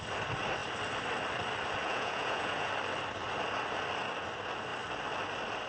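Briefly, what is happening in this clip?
Svea 123 white-gas camp stove burner running under a pot of water with a steady hiss.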